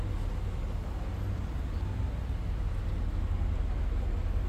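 Steady low rumble of street noise, like vehicles idling and traffic, with no distinct events.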